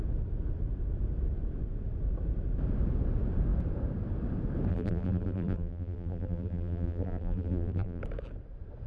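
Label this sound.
wind noise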